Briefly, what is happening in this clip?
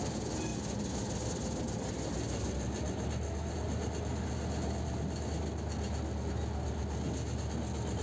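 Diesel locomotive engine running steadily, heard up close from the front of the locomotive as the train rolls slowly over yard tracks.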